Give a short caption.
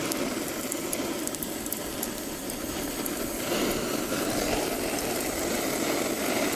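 Irregular crinkling and crumpling handling noise.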